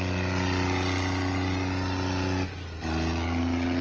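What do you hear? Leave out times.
John Deere tractor's diesel engine at high revs, working hard under load as it drives with its front wheels lifted.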